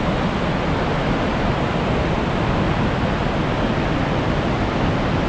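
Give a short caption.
Mountain river rapids rushing over boulders: a steady, even rush of water.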